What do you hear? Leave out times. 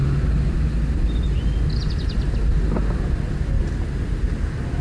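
Steady low rumble of road traffic.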